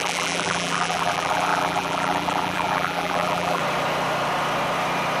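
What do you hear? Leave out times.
Honda EB5000 portable generator's single-cylinder engine running steadily, producing power again now that its exciter field has been flashed with a 12-volt battery.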